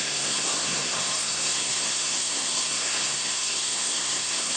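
Laser cutting machine at work on a wooden sheet: a steady hiss of air blowing from the cutting head's nozzle, with a faint steady whine under it.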